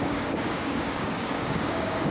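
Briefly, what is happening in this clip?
R46 subway train standing in the station with its equipment running, a steady hum and rumble.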